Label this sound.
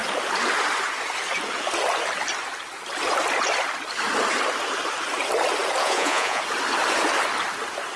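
water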